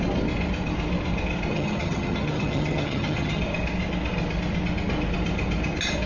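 A steady machine hum, with a single light clink of a spoon against a bowl near the end.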